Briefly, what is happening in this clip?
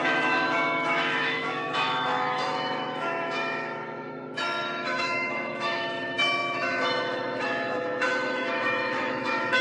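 A concert of ten church bells tuned in A, cast by Barigozzi in 1950, playing an allegrezza: rapid strikes from the lever keyboard in a lively traditional tune, the bells' tones ringing over one another.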